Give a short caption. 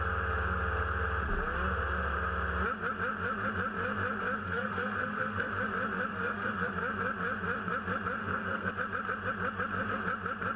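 Formula One car's engine heard onboard, idling for most of the time.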